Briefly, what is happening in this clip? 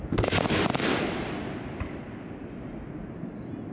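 Aerial firework shells bursting overhead.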